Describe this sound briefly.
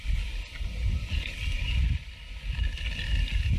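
Wind buffeting an action camera's microphone in gusts over the rolling and rattling of a mountain bike riding down dirt singletrack.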